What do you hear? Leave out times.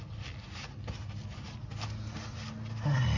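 Small scraping and clicking of hands working at an old crush washer stuck fast on an oil drain bolt.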